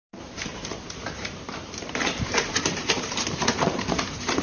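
Corrugated cardboard box flaps being pulled open and folded back by hand: a run of crackles, scrapes and clicks of cardboard against cardboard, busier toward the end.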